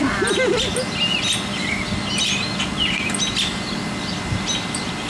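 Small songbirds chirping and calling, a string of short high chirps and trills, over a faint steady background hum.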